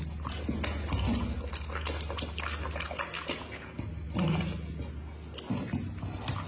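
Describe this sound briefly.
Dog licking and smacking its lips, a run of short wet mouth clicks.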